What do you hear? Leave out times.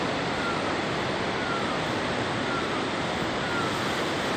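Mountain river rushing over rocks: a steady, unbroken rush of water.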